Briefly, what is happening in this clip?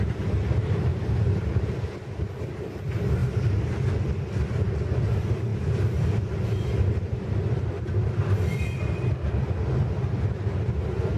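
Freight train's steel-wheeled ballast hopper cars rolling past close by: a steady heavy rumble of wheels on rail. Clicks of wheels over the rail join in later.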